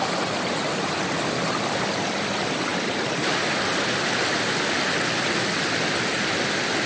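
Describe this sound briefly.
Shallow rocky river running over small rapids: a steady rush of water.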